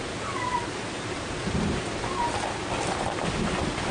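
A cat meowing faintly twice, short falling calls about half a second and two seconds in. Faint clicks of the plastic Blu-ray case being turned over come in the second half.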